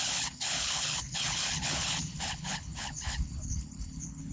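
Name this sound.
nestling bird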